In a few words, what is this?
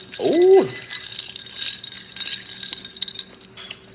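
ice in glass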